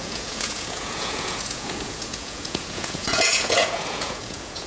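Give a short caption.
Fried rice being scraped out of a stainless steel pan onto a plate with a metal utensil.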